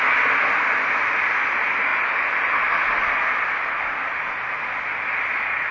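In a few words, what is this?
noise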